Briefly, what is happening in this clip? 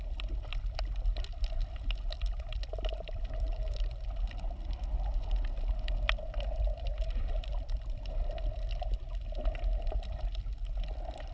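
Underwater sound picked up by a camera in its waterproof housing while snorkelling over a coral reef: a muffled wash of water with a strong low rumble and a steady hum, sprinkled with frequent faint clicks and crackles.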